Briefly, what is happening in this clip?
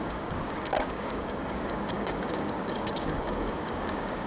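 Antique clock movement ticking rapidly and steadily, with louder, irregular clicks and knocks of brass clock parts being handled and set down on a wooden table and a plastic kitchen scale.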